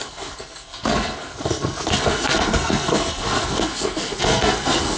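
Scuffling in a room: a rapid, irregular run of thumps and knocks, the loudest about a second in.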